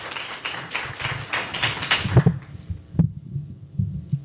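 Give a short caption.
Handling noise from a desk microphone on its stand as it is picked up and passed along a table.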